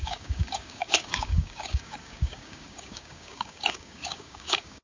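Alpaca chewing: irregular soft clicks and low thumps that stop about four and a half seconds in.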